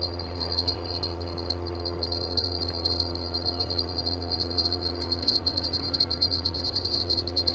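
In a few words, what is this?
cricket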